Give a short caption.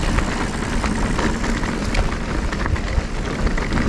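Electric mountain bike riding down a wet trail: a steady rumble of wind on the microphone and tyres on dirt, with frequent clattering knocks from the bike over rough ground.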